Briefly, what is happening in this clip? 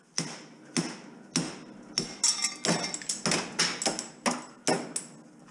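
Hammer blows on the steel core of a microwave oven transformer clamped in a vise.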